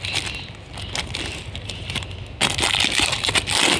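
Thin clear plastic wrapper crinkling as hands pull it open, faint at first, then a run of louder crinkles over the last second and a half.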